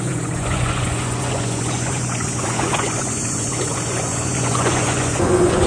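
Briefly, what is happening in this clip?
Rubber boots sloshing and splashing through shallow floodwater as people wade, with many small splashes over a steady low hum.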